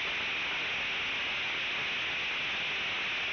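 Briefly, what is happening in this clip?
Model aeroplane engine and propeller running steadily in flight, picked up by a camera on the plane: a loud, even drone with a hiss that doesn't change.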